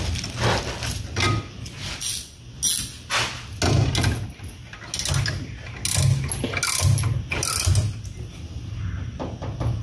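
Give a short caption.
Hand wrench work on the steel bracket for the brake proportioning valve at the master cylinder: a string of irregular metal clicks, clinks and taps as the bolt is turned and the bracket fitted.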